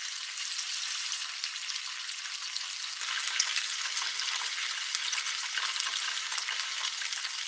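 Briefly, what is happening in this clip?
Chicken karaage deep-frying in a small pot of oil.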